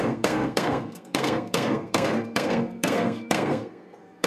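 Hammer striking the sheet-metal fender of a Chevy C1500 pickup, about four blows a second, each with a brief metallic ring. The blows pause shortly before the end, then come twice more. The panel edge is being hammered back into line along a tack-welded butt-weld seam.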